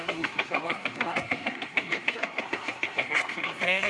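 Several people talking over a diesel engine running with a rapid, even knocking, from construction machinery at the works.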